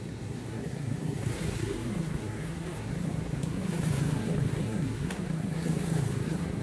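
Steady low mechanical hum, like a running motor, growing a little louder in the middle, with a few faint clicks.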